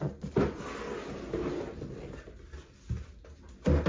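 A cardboard shoebox being opened and handled, with wrapping paper inside: a sharp knock about half a second in, a stretch of paper rustling, then two loud thumps near the end.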